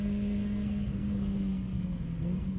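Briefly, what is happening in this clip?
Car engine pulling hard on a race track, heard from inside the cabin.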